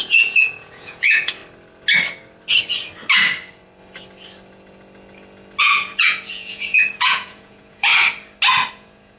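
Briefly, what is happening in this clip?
A dog barking repeatedly.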